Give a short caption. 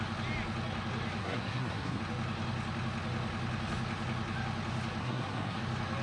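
Ambulance engine idling steadily, a continuous low hum, with voices in the background.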